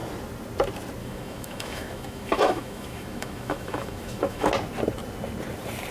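A few light plastic clicks and knocks as the black plastic top cover of a scan-tool interface module is fitted and pressed onto its base: one about half a second in, a quick double click near the middle, and a small cluster a little later.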